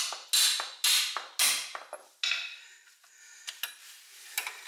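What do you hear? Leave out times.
Hammer striking a wrench to break loose a rusty brake caliper bolt.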